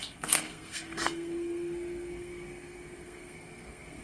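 A few faint clicks, then a faint steady low hum with a thin high whine that comes in about half a second in and slowly fades. This is an Artillery Sidewinder X1 3D printer's fans and power supply starting up as it is switched on.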